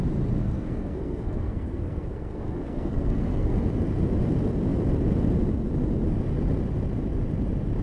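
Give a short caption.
Wind buffeting the camera microphone of a tandem paraglider in flight.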